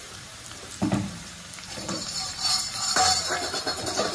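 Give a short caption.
Kitchen handling sounds at an open aluminium pressure cooker as oil goes in and whole spices are added.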